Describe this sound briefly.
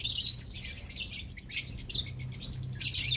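A flock of young lovebirds chattering.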